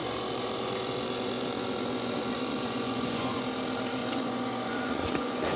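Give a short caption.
Steady electrical hum from plugged-in, running disco lights: several even tones held throughout.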